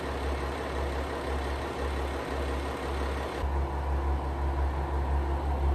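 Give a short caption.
Diesel engine of a JR Kyushu KiHa 47-series railcar idling at a standstill: a steady low throb with an even pulse.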